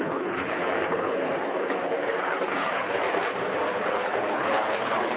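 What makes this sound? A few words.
jet engine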